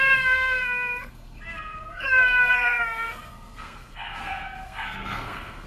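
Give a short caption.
A tabby cat with an arrow through its shoulder meowing in pain.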